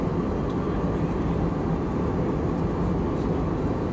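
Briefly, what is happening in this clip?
Airliner cabin noise in flight: the plane's engines and rushing air heard from inside the cabin as a steady, loud, deep noise that never lets up.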